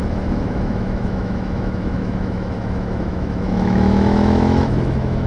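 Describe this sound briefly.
Yamaha MT-07's parallel-twin engine through an Akrapovic full exhaust, running steadily at a cruise.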